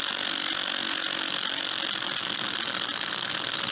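Power drill running steadily, spinning a Polaris two-stroke ATV cylinder head face-down on wet 400-grit wet/dry sandpaper, with a steady high hiss of the head's gasket face being sanded. The head is being resurfaced flat because it is warped and was making the head gasket leak.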